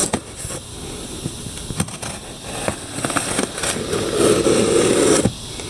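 Packing tape on a cardboard box being slit along the seam and the cardboard handled: crackling and scraping with scattered sharp clicks, loudest in a rough stretch near the end.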